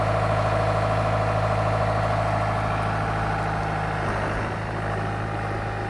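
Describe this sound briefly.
John Deere 6320 tractor's four-cylinder diesel engine running steadily at idle.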